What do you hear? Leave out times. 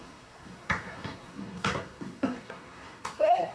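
Flat microfiber mop pushed over a ceramic tile floor, its plastic head giving sharp knocks now and then, while a small child babbles.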